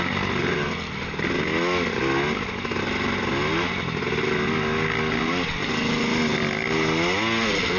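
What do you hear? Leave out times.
Honda TRX250R two-stroke sport ATV engine being ridden hard, its pitch rising and falling again and again as the throttle opens and closes.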